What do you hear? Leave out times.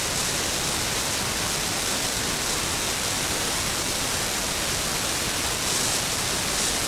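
Handheld angle grinder grinding down steel rebar: a loud, steady, unbroken grinding noise, swelling briefly now and then. The grinder is flattening the sides of a welded rebar cage so a metal plate will sit flush on it.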